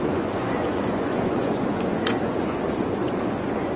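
Steady outdoor background noise with two faint clicks, about one and two seconds in.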